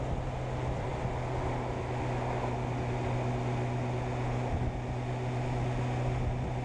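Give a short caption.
Suzuki Bandit 600's inline-four engine running under way at a steady pace.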